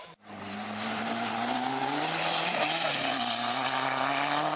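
Rally car engine running at high revs as the car passes close on a gravel stage, with a loud hiss of loose gravel and dirt thrown from the tyres. The sound starts after a brief cut about half a second in and grows louder towards the middle, where the engine note dips briefly.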